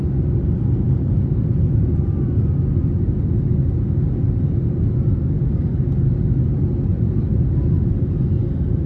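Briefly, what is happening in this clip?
Steady low rumble of a Boeing 737-800's CFM56 jet engines and airflow, heard inside the passenger cabin while the plane moves on the ground.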